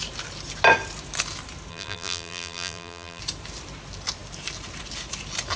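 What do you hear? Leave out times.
Loquats being cut and pitted by gloved hands with a knife: quiet wet handling and rustling, broken by a few sharp clinks against the bowls.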